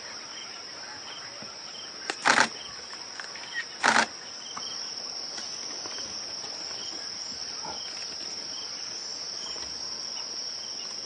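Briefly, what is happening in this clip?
Steady, high-pitched chirring of an insect chorus.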